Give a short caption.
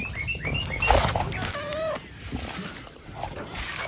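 Several short, pitched calls from farmyard animals, over small birds chirping, all fairly faint.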